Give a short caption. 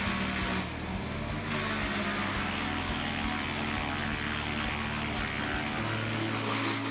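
Morbark M20R whole-tree drum chipper running steadily under load.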